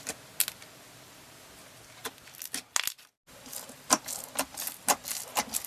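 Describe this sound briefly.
Slime being squished, poked and stretched by hand, giving an irregular run of clicks, pops and crackles.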